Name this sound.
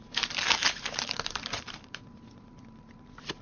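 card wrapper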